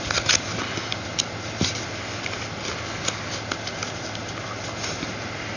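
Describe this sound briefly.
Playing cards being handled: scattered light clicks and snaps of card stock.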